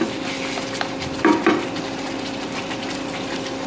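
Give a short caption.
Thick gravy simmering and bubbling in a non-stick pan on low heat while it is stirred.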